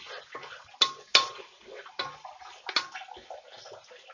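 A utensil stirring chicken pieces around a large steel pot, scraping along the pot and knocking against it in a few sharp clinks.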